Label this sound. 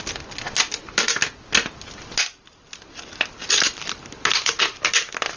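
plastic packaging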